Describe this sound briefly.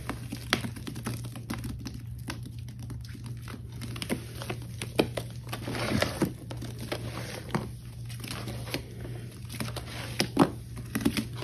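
Hands squeezing and kneading thick, wet Ajax cleanser paste in a glass bowl: an irregular run of wet squishes and crackles with an occasional sharper click. A steady low hum sits underneath.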